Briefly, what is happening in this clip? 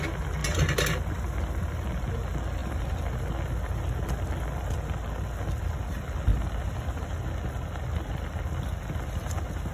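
Squid adobo simmering in a pot, the sauce bubbling over a steady low rumble.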